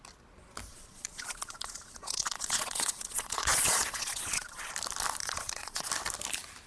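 The foil wrapper of a 2015 Panini Contenders football card pack being torn open by hand and crinkled. A run of crackling tears and rustles starts about a second in, is loudest near the middle and fades near the end.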